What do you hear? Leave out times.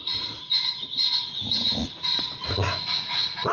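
A dog barking.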